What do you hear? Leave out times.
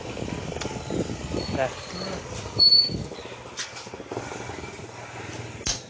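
Background voices and street noise around an outdoor pool table.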